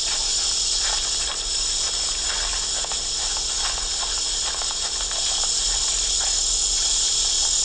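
Steady high-pitched drone of insects, with scattered faint crackles of feet and branches breaking through undergrowth as people run through brush.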